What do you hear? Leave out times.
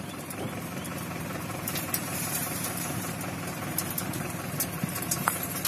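Farm tractor engine running steadily while hauling a loaded trailer, with scattered clicks and rattles.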